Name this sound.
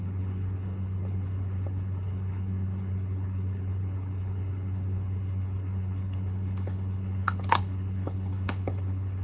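room hum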